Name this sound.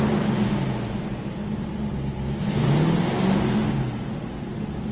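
car engine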